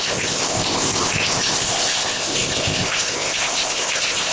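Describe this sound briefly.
Heavy thunderstorm rain pouring down: a steady, dense hiss with many close drop hits.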